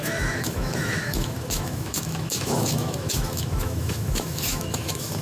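Cats eating from a plastic tray: a run of small sharp clicks and smacks of chewing and licking, over a steady low hum. A few short calls sound in the first second and a half.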